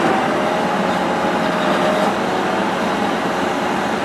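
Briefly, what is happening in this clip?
Timber truck's crane loading logs: a steady hum of the truck's engine and crane hydraulics, with hollow wooden knocks and thuds as logs land on the load and against the stakes.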